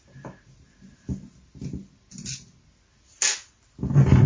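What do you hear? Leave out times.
Small clicks and knocks of metal parts being handled as a brushless angle grinder's gear head is taken apart.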